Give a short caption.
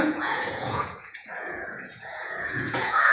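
Pen of piglets grunting as they move about.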